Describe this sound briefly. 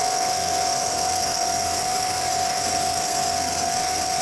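Insects droning steadily in the trackside woods, a constant high buzz with a steady mid-pitched tone beneath it.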